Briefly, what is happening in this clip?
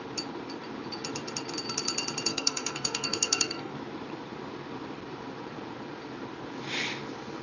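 Art tools and supplies handled on a tabletop: scattered light clicks and knocks.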